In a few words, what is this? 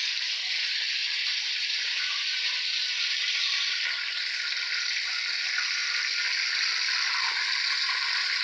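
frying food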